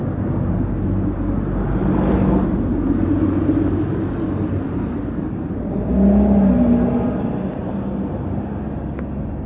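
Road traffic: motor vehicles passing on a street, engine and tyre noise swelling twice, around two and a half and six and a half seconds in, over a steady low hum.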